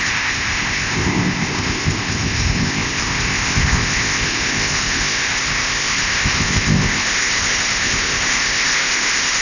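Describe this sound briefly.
Steady rain falling, with low rumbles of thunder swelling several times beneath it.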